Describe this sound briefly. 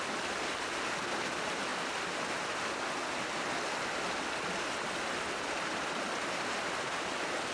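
Fast, shallow stream rushing and churning over its bed, a steady, even rush of water.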